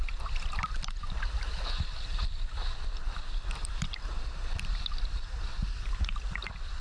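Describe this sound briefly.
Pond water sloshing and splashing against a camera held at the surface while a swimmer paddles on an inner tube, with a heavy low rumble and irregular splashes.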